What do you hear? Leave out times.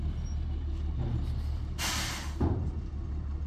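Dump truck's diesel engine running as the truck pulls forward with its bed raised after tipping a load of gravel, with some knocks and rattles.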